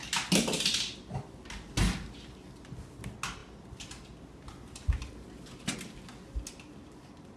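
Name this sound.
RC toy car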